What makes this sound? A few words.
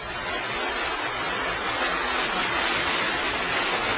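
hiss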